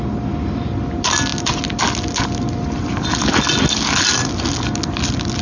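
A silicone spatula stirring chocolate chips into stiff cookie dough in a mixing bowl: a run of sharp clicks and crunchy scrapes starting about a second in, then a rougher stretch of scraping, over a faint steady hum.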